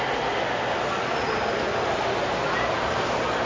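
Steady indoor-pool race background: swimmers splashing in the lanes under a low wash of spectators' voices.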